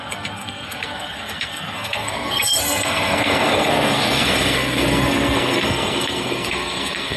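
A bus passing close by: its engine and tyre noise swell to a peak about four seconds in and fade away, over scattered sharp metallic clicks.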